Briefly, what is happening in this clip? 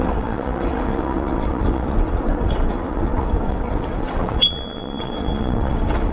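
Bicycle riding noise: a steady rumble of tyres and wind with frequent small rattling clicks and a few steady low hums.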